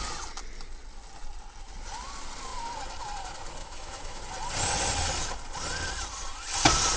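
FMS FCX24 micro RC crawler's small electric motor and gearbox whining, the pitch wandering up and down with the throttle as it crawls over rocks. Two brief bursts of hiss, around five seconds and again about seven seconds in.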